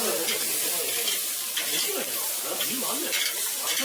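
Beef sizzling on a wire grill grate over glowing coals, a steady hiss with scattered small crackles.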